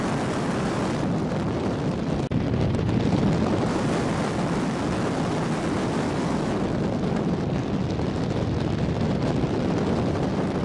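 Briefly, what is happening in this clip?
Steady wind rush over a helmet-mounted camera microphone on a moving motorcycle, with the 1985 Honda CB650SC Nighthawk's air-cooled inline-four engine running under it.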